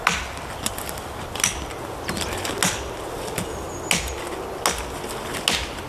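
Dry dead pine being delimbed: six sharp chopping strikes, spaced about a second apart, as side branches are cut off the pole.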